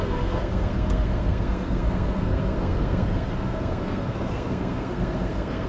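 Steady low rumble of road vehicles' engines running, with traffic held up on the road.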